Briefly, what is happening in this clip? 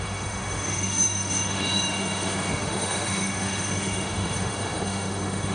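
Small Alouette-family turbine helicopter running on the ground with its rotor turning.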